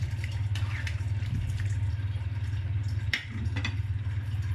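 A steady low hum, with a few light knocks of a spatula against the wok about a second in and again past three seconds.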